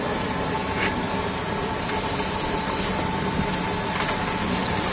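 Steady background noise of a busy street-food stall: a constant hum with a few faint clicks and taps, as buns are pressed onto a flat steel griddle.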